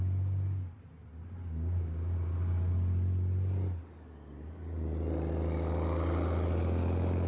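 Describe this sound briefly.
Western Star truck's diesel engine pulling through a run of gear changes.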